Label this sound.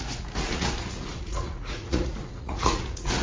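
dogs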